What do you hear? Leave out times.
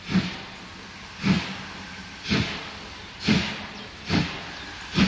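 Steam locomotive exhaust chuffing.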